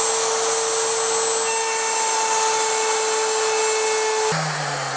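Electric router running at full speed with a steady high whine, making a short test pass to trim the laminate edge of a countertop. About four and a half seconds in it is switched off and its pitch drops as it winds down.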